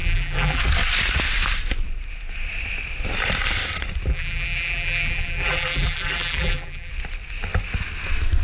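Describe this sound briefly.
Snowboard carving turns through deep powder, with three louder hissing sweeps of spraying snow on the turns, over a steady low rumble of wind on the microphone.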